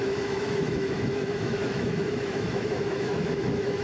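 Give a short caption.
Long freight train of dark wagons running steadily on the rails: a continuous rumble of wheels on track with a steady hum.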